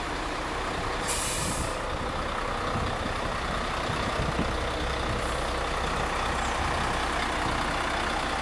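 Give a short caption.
Volvo-chassis Marcopolo Paradiso double-decker coach, its rear-mounted diesel engine idling steadily, heard from outside the bus.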